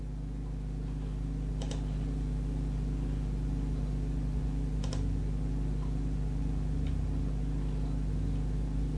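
A few separate computer mouse clicks, three or four spaced a couple of seconds apart, over a steady low hum.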